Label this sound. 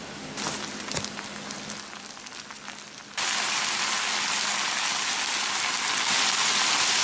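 frying food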